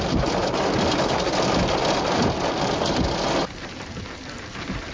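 Rain pattering: a dense hiss full of small quick taps that cuts off suddenly about three and a half seconds in, leaving a fainter steady hiss.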